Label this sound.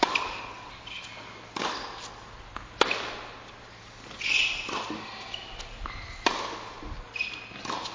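tennis ball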